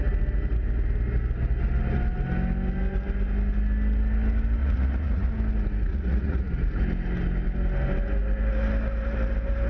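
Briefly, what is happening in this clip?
Caterham Roadsport race car's engine at racing speed, heard from the open cockpit: its note climbs through the revs and drops back several times with gear changes and lifts, over heavy wind rumble on the microphone.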